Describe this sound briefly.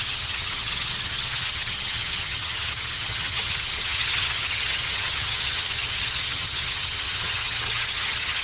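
Marinated chicken legs sizzling steadily as they pan-fry in hot oil.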